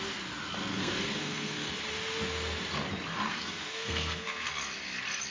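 Corded electric drill boring a 5/16-inch hole down through a plywood floor, its motor pitch sagging and recovering as the bit bites into the wood. The cutting turns rougher and more uneven over the last second or so.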